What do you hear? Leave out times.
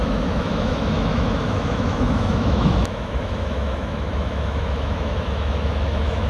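Heavy road traffic, lorries driving across a bridge.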